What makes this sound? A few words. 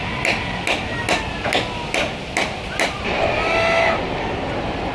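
handsaw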